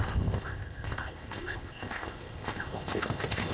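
A dog tugging on a rope toy, its paws scuffing and tapping on dirt and grass in irregular small taps. A low rumble comes near the start.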